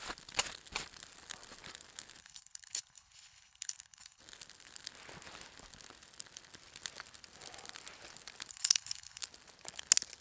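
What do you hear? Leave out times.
Crackling and clicking of a small wood fire in a folding metal box stove as split kindling sticks are fed in.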